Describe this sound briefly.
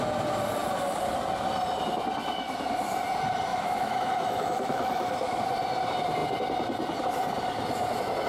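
A JR Freight EF210 electric locomotive hauling a long container freight train passes at speed.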